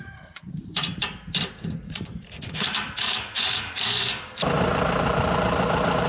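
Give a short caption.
Tractor engine running steadily.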